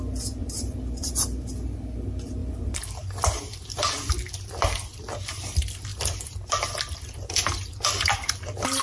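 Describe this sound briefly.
Water trickling and dripping out of drained cooked soybeans through a stainless-steel colander into a steel pot.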